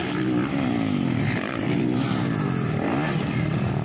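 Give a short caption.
Several motocross dirt bike engines racing, revving up and down over one another in overlapping rising and falling whines.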